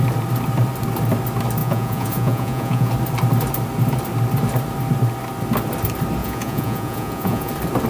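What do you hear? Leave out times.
A baseball bat turning between the rollers of a bat rolling machine during a hand-cranked heat roll: a steady hum with a faint whine, and scattered irregular light clicks as the bat is pressed and turned.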